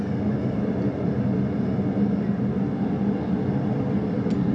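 Forge running: a steady low hum under an even rushing noise, with one faint tick near the end.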